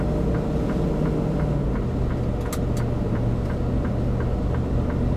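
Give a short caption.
Semi-truck diesel engine running steadily heard from inside the cab as the truck rolls at walking pace.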